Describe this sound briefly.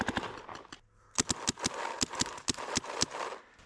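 Paintball markers firing.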